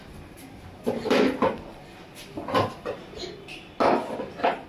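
Small plastic objects being handled and knocked against a plastic chair seat: about six irregular sharp clacks, the loudest a little over a second in and at about four seconds.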